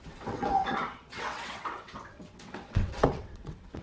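A metal baking sheet being carried and handled, with small clatters and knocks, set down on a table with a thud about three seconds in.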